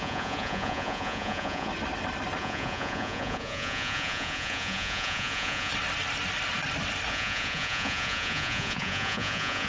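Home stovetop cooking: a dense bubbling rattle from the pans on the hob, then from about three seconds in, chicken and onion sizzling in an open frying pan, with a few sharp clicks of chopsticks against the pan near the end.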